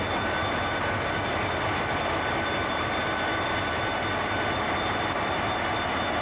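Diesel locomotive engine running steadily, a low drone with a thin high whine over it, as the locomotive moves slowly.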